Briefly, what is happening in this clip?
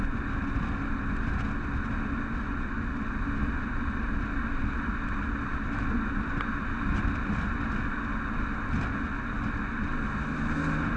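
Stock exhaust of a 2008 BMW 335i E92 twin-turbo inline-six, heard at the tailpipe while driving.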